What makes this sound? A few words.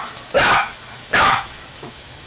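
dog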